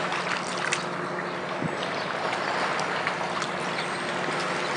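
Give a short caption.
Small waves lapping and trickling among shoreline rocks.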